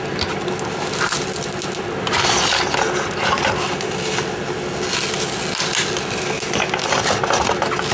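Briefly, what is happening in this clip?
Thin plastic membrane keypad film being slowly peeled off a microwave control panel, its adhesive layer letting go in irregular crackles and sharp snaps, with the film crinkling as it bends.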